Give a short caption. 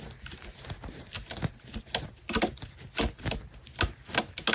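Phillips screwdriver turning out a tiny screw from a metal stand mount.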